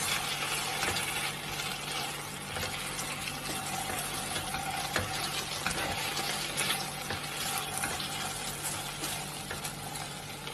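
Taro root (arbi) strips sizzling in oil in a nonstick pan while being stirred with a slotted spatula to mix in ground spices, with small scraping clicks all through.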